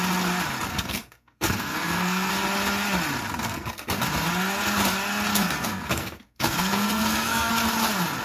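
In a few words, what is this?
blender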